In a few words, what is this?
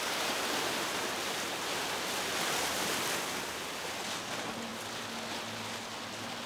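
outboard motor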